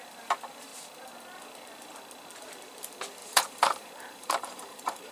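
Kitchen knife knocking on a cutting board while trimming the stems off peppers: about six sharp, scattered taps, the loudest two close together about three and a half seconds in.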